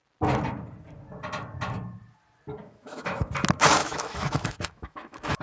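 Close handling noise from a phone camera being picked up and carried: a sudden loud rub that fades, then a run of knocks, clicks and scrapes that stops about a second before the end.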